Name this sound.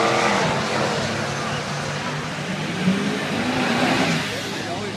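truck engine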